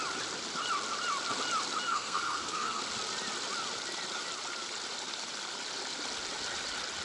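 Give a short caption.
Stream water splashing and trickling steadily over stones in a small cascade.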